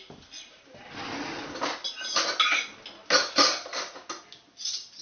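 Cutlery clinking and scraping against plates and dishes, a run of separate clinks and knocks.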